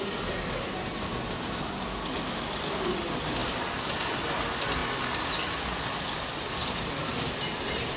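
Model trains running on a layout, the wheels clicking rapidly over the track joints, the clicks densest in the middle of the stretch.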